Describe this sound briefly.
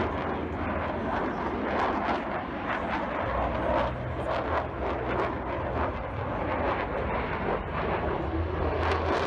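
Loud, continuous jet noise from an F-16 fighter manoeuvring overhead, with a rough, uneven texture throughout.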